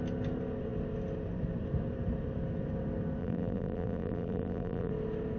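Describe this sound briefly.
Supercharged BMW E46 M3's S54 straight-six running hard on track, its pitch climbing and dropping again and again through acceleration, gear changes and lifts.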